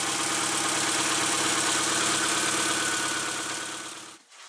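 Four-cylinder twin-cam car engine with tubular headers running at a steady idle while its ignition timing is being fine-tuned. It cuts off suddenly near the end.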